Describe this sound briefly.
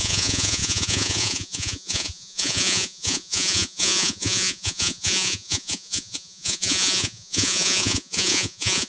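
Cicada giving its harsh rattling distress buzz while held by a katydid.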